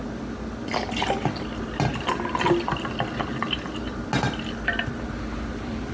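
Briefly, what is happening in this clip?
Coffee poured from a glass coffee-maker carafe into an insulated tumbler.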